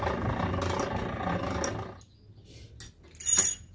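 Boat-slip winch running as it lets a boat on its cradle down the rails into the water. It stops abruptly about two seconds in, and a short metallic rattle follows near the end.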